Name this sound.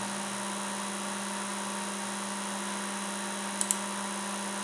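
electrical hum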